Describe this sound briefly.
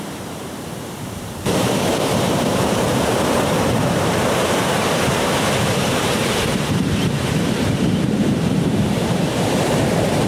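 Ocean surf breaking and washing in, with wind buffeting the microphone.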